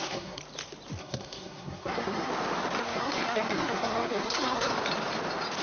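People running through undergrowth: a dense, steady rustle of leaves and branches that starts suddenly about two seconds in, with scattered sharp clicks.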